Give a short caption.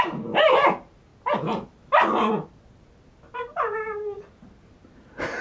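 Ten-week-old Alaskan Malamute puppy play-barking: about a dozen short, sharp barks in irregular bursts.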